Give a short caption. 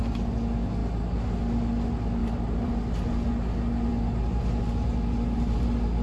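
Scania N230UD OmniCity double-decker bus's five-cylinder diesel engine running steadily under way, heard inside the passenger cabin as a constant low drone with a fainter whine that drifts slowly in pitch.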